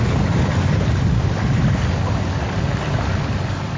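Water splashing and churning as a Chinook dog swims out across a pond after a thrown stick, the sound fading as it moves away, over a low rumble of wind on the microphone.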